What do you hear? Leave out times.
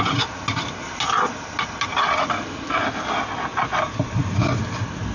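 A flat metal spatula stirring and beating thick maize-flour mash (dhido) in a metal pot, with irregular scraping strokes and sharp knocks against the pot's rim and sides.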